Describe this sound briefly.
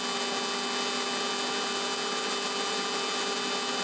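Steady electrical hum made of several unchanging tones over a faint hiss, the noise of the recording equipment, with no other sound standing out.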